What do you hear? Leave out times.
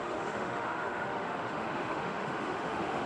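The turbocharged English Electric V12 diesel engine of a Class 37 locomotive opening up and working hard.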